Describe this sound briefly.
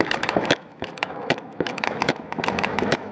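Paintball markers firing across the field.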